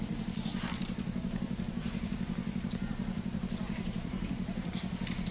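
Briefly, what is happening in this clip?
A faint, steady low hum with a slight rapid pulse, dotted with a few faint ticks.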